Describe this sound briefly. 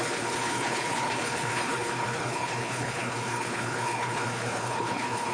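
Steady, loud drone of plastic-film factory machinery: blown-film extruders and roll-winding lines running, with a low hum and a couple of steady whining tones over it.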